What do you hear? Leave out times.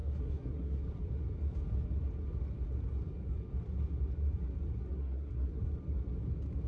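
Cabin noise of an Embraer E190 on its landing roll.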